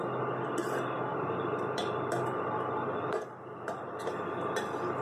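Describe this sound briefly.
Steel spoon stirring and clinking in a steel pan over a steady hum.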